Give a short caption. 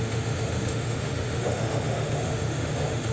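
A vehicle engine idling steadily under indistinct voices of people talking.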